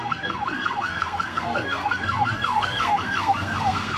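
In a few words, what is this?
siren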